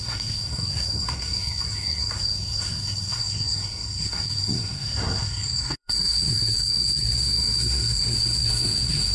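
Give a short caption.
Steady high-pitched chorus of insects calling over low outdoor background noise.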